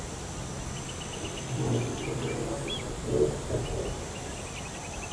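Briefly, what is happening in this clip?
Wetland birds calling off camera.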